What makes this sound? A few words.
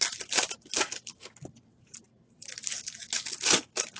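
card pack wrapper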